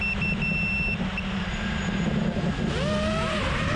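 FPV quadcopter's electric motors running at a steady buzz. About two and a half seconds in, several motor pitches slide up and down across each other as the throttle changes, then settle into a steady high whine.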